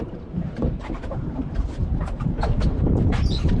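Boat-deck noise on open water: a low rumble of wind and water with scattered sharp knocks and clicks. It grows louder about three seconds in, as a fish is reeled to the surface.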